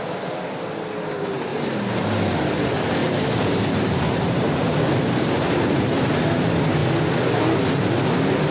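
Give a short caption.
A pack of dirt-track race cars' engines at racing throttle, several pitches rising and falling as they go through the corners.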